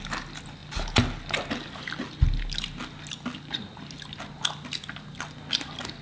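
Close-up chewing of burrito and rice-bowl food, with many small soft clicks and a couple of low thumps about one and two and a half seconds in.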